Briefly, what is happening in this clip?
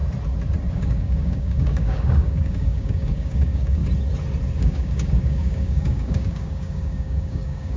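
Monorail car running along its elevated track, heard from on board: a steady low rumble with a faint constant whine and a few light clicks.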